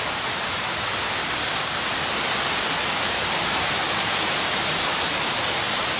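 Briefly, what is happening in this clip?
Steady snowstorm wind.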